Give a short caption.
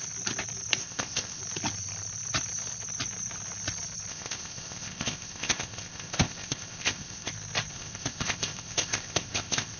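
Hand hoe blades chopping into soil.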